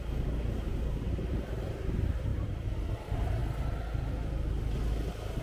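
City street traffic heard from a moving motorbike: a steady low rumble, with a scooter running close alongside.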